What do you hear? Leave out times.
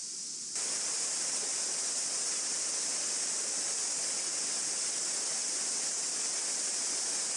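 Loud chorus of cicadas, a steady high-pitched shrill, over a broad rushing noise.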